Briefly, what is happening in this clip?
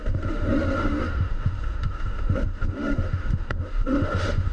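Off-road motorcycle engine running hard and revving up and down as the throttle opens and closes, with rattling from the bike and a heavy low rumble of wind on the microphone.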